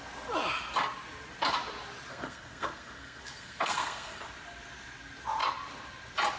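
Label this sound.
leg press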